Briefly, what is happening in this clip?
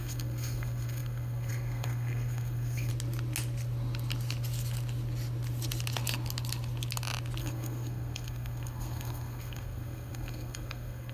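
Plastic joints and parts of a Transformers Kingdom Leader-class Megatron action figure clicking and snapping as it is handled and posed: scattered sharp clicks.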